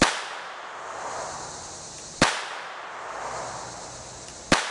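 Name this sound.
pistol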